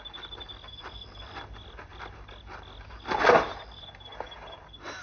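Crickets chirping, a high thin trill repeating in short pulses, with one brief louder sound about three and a half seconds in.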